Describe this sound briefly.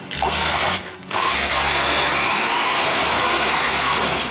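Electric drill driving an old Soviet cast-iron hand meat grinder through its handle bolt, grinding meat and onion.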